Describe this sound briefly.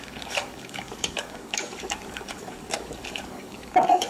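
A pug eating dry kibble from a stainless steel bowl: quick crunching and clicking of kibble against the metal.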